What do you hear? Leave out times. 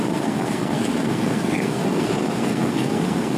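Young kitten purring steadily while suckling on a finger.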